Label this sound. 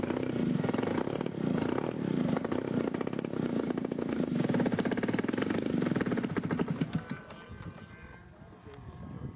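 model airplane engine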